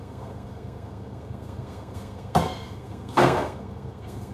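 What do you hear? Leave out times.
Three dull knocks as a large plastic whey-protein tub and a cardboard box are handled and set down on a kitchen countertop.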